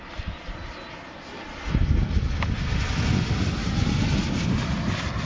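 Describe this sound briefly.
Gas turbine of a King Cat radio-controlled jet in flight: a loud jet rush and whine that swells and fades, its pitch rising and falling as the plane makes passes.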